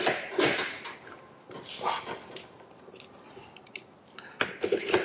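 Golf trolley rear wheels being pushed onto the metal axle by their quick-release hubs: a series of short clicks and knocks as each hub slides on and seats, with a cluster of them near the end.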